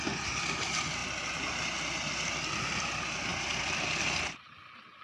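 Mahindra Bolero pickup's diesel engine running as the truck pulls through a deep, rutted mud road, heard as a steady loud noisy rush. It cuts off abruptly about four and a half seconds in, leaving a much quieter background.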